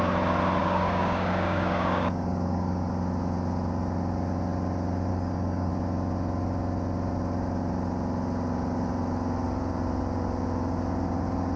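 Safari 400 experimental helicopter's Titan 390 piston engine and rotor running steadily at an even pitch. A higher hiss over it stops abruptly about one and a half seconds in.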